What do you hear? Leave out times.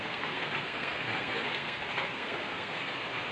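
Steady heavy rain falling on a zinc roof, an even, continuous hiss with no pauses.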